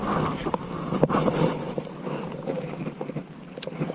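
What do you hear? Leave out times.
Close handling noise from an angler's gloved hands and fishing gear.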